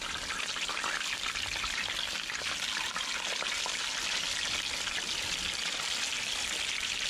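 Seasoned fish frying in hot oil in a cast-iron pot: a steady, dense sizzle and crackle.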